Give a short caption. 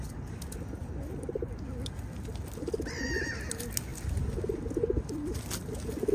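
Pigeon-family birds cooing in repeated low phrases.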